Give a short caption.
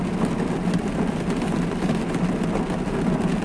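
Rain falling on the roof and windshield of a parked car, heard from inside the cabin: a steady, dense patter of drops.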